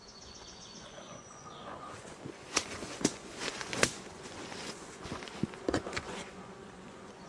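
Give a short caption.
Honeybees buzzing steadily around an opened wooden beehive.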